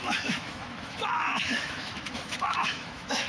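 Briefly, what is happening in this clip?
Two men sparring hand to hand, breathing hard with grunts and short vocal bursts of effort, out of breath from the exertion. Scattered sharp slaps come from arms and hands striking.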